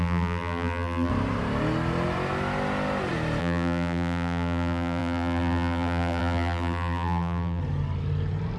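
A car engine revving hard: its pitch climbs for about three and a half seconds, drops sharply, holds for a few seconds, then falls again near the end.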